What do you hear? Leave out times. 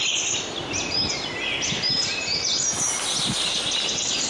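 Many small birds chirping and twittering all at once in a continuous, busy chorus, with faint low rustling underneath.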